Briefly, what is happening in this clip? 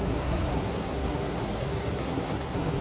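Waterfall's falling water: a steady, even rush, with one brief thump late on.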